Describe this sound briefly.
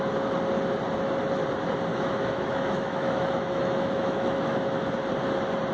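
WAP7 electric locomotive's running machinery giving a loud, steady hum and hiss with a faint steady whine.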